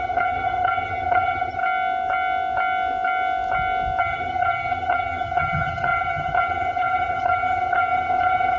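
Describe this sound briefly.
A level-crossing warning bell ringing in a steady, even pulse while a Moka Railway diesel railcar approaches on the single track.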